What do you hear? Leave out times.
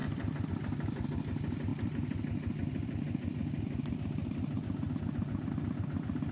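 A two-wheel walking tractor's single-cylinder diesel engine running steadily.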